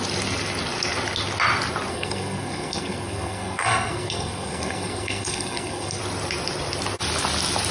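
Hot oil sizzling and crackling steadily around batter-coated bread doughnuts deep-frying in a pan. Two sharp clicks sound about one and a half seconds in and about three and a half seconds in, the second the loudest, over a low steady hum.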